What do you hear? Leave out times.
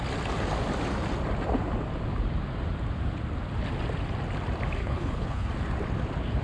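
Wind buffeting the microphone over small river waves lapping at the bank, the water noise swelling in a few washes.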